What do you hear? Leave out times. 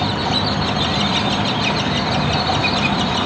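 Dense, continuous chatter of a large roosting flock of blackbirds (tordos) calling together as they settle into a tree at dusk.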